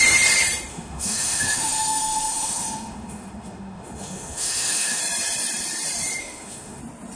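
Loud bursts of air hissing from a passenger train at the platform, four of them in turn, each lasting one to two seconds, with faint squealing tones under the hiss.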